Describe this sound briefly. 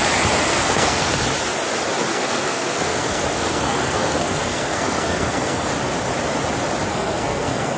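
Steady rush of water pouring over a small falls, a dense hiss with no pauses.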